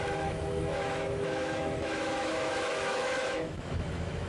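Semi truck's air horn blowing a multi-note, train-horn-like blast in a few long pulls, stopping about three seconds in, over the steady rumble of the truck's engine and road noise.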